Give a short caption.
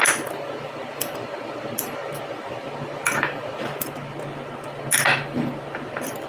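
A metal fork and spoon clinking and tapping against each other and on the muffin pan and bowl as chopped dates are spooned into paper cups. The clinks come at irregular intervals, over a faint steady hum.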